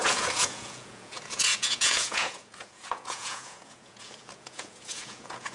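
Pages of a paperback picture book being turned and smoothed flat by hand: paper rustling and rubbing in several short bursts, loudest at the start and about one and a half seconds in.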